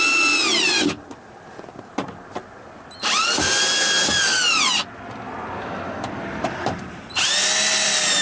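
Cordless drill/driver driving the mounting screws of a 6x9 speaker into a car door, in three short runs. Each run is a whine that rises in pitch as the motor spins up and drops as the screw tightens down.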